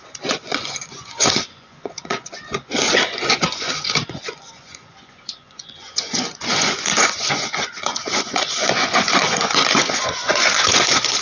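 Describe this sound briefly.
A taped, plastic-wrapped cardboard parcel being torn open by hand, with plastic and paper packaging crinkling. The sound comes in irregular bursts with a few short pauses.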